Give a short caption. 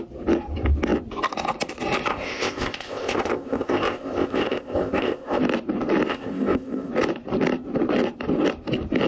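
Dry chalk being bitten and chewed close to the microphone: a rapid, unbroken run of crisp crunches as the chalk breaks up in the mouth.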